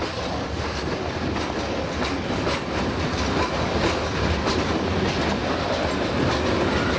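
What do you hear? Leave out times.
Covered hopper wagons of a freight train rolling past close by, their wheels clattering over the rail joints in a steady rumble, with a little wheel squeal.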